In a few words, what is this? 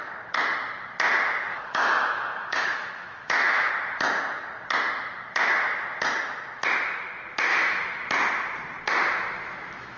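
clapping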